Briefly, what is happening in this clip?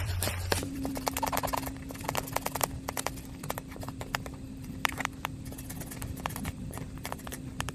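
Small knife chopping red chili peppers on a cutting board.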